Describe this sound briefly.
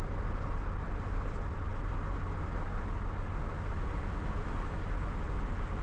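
A car driving along a paved road.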